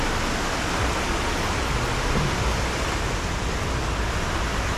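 Steady rushing road and wind noise of a moving car, with a low rumble underneath.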